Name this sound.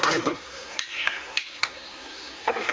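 wooden boards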